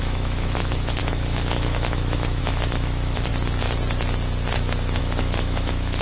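Steady low electrical hum with scattered, irregular clicks and crackles: the background noise of a silent film's transfer, with no recorded sound of its own.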